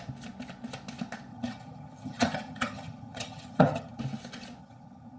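Computer keyboard being typed on: quick, irregular key clicks with one louder knock near three and a half seconds in, stopping about four and a half seconds in.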